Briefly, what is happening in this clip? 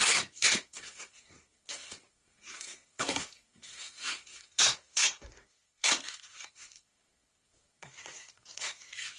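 A knife scraping the scorched crust of freshly baked naan.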